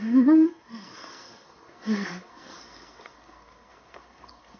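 A woman's wordless rising hum at the start and a short breathy vocal sound about two seconds in, then a small dog faintly chewing a piece of apple with small ticks and lip-smacking.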